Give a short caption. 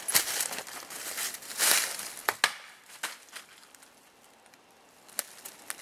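Dry twigs and brush crunching and crackling in several short bursts.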